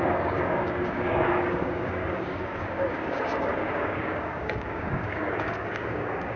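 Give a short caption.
Jet noise of a Northrop B-2 Spirit stealth bomber's four turbofan engines as it flies past, fading steadily as it moves away.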